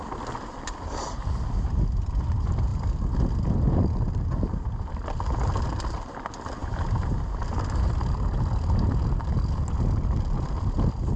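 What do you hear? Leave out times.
Mountain bike descending dry, rocky singletrack at speed.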